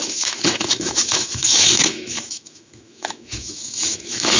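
A small paper note crinkling and rustling as fingers handle it. The crackling comes in bursts: dense for the first two seconds or so, then quieter, with another burst near the end.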